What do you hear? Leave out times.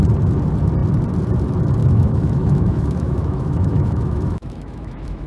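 Car cabin road noise while driving on wet roads.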